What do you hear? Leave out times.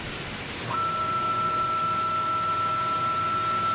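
AccTek ABM1325C CNC router with an automatic tool changer running over a constant hiss.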